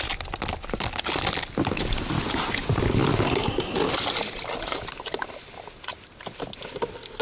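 Irregular clicks, knocks and crunching rustles, dense at first and thinning out toward the end.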